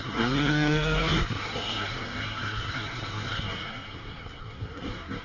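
Dirt bike engine under throttle. The revs climb steeply in the first second and hold high, drop off, then run lower and steadier, with short rises and falls of the throttle near the end.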